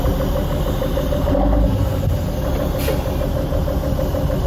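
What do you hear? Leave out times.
The diesel engine of a 1992 Volvo FL10 tipper truck idling steadily, with a few short knocks along the way.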